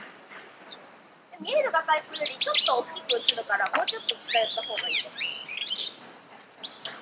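A songbird calling loudly, a quick series of high sweeping chirps starting about two seconds in, with people's voices in the background.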